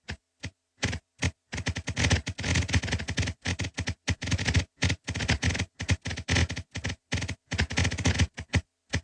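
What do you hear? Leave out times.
Earthquake sonification clicks: a rapid, irregular stream of short clicks, one for each quake circle popping up on the map, with louder clicks for bigger earthquakes.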